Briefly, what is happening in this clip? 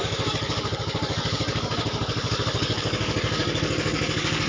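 Outrigger bangka's engine running steadily while the boat is under way, a fast, even chugging that holds the same level throughout.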